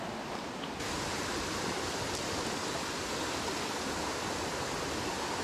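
Steady rush of a small rocky creek's running water, turning a little louder and hissier about half a second in.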